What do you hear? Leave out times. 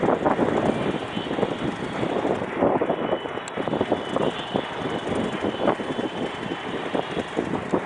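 Passenger train crawling slowly over the tracks: a steady rumble with irregular clatter of wheels over rail joints and points.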